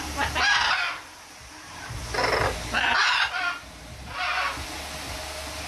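Macaw giving a series of about five short, rough calls, in two close pairs with a last one near the end, over a steady low hum.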